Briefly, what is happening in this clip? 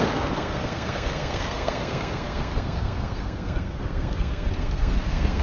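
Small waves breaking and washing over shoreline rocks, surging several times, with wind rumbling on the microphone.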